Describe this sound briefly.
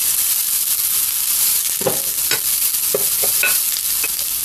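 Vegetables frying in a cast-iron skillet on a tabletop gas stove: a steady sizzling hiss.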